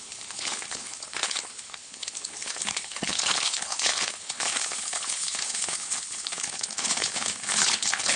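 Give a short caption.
Granulated sugar pouring from a plastic bag into a glass jar, a continuous rustling hiss with the bag crinkling and crackling throughout.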